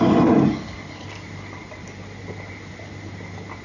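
A child sniffing once, briefly, at a glass of drink held under the nose, followed by near silence.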